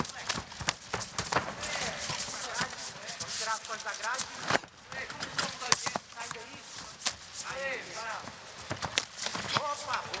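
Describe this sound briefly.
Men shouting short calls, typical of cornermen during a cage fight, over scattered thumps and slaps of fighters' bodies and bare feet on the canvas.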